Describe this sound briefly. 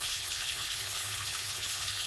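Thin slices of guanciale sizzling in a frying pan.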